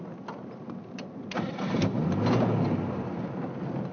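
Vehicle engine running, getting louder about one and a half seconds in, with a few clicks.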